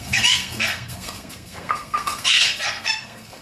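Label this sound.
parrot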